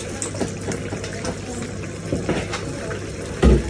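Vinegar poured from a plastic jug into a hot, steaming pan of beef. A sharp knock comes about three seconds in.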